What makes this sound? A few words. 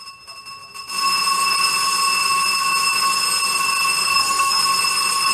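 alarm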